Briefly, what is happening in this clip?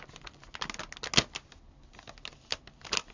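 Clear plastic bag around a graphics card crinkling and crackling as the card is worked out of it.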